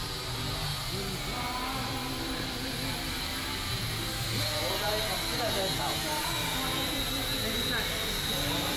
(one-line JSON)
{"title": "大台中環保市場, Beitun Dist., Taichung City - Flea market", "date": "2017-03-22 09:26:00", "description": "Walking through the Flea market", "latitude": "24.16", "longitude": "120.70", "altitude": "112", "timezone": "Asia/Taipei"}